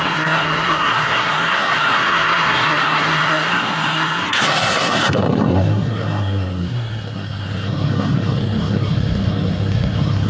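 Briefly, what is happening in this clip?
2007 Honda Accord's four-cylinder engine running through an HKS Hi Power titanium exhaust, heard at the tailpipe: it idles and is revved several times.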